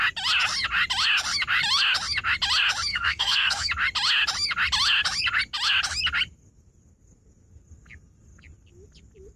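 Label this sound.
quail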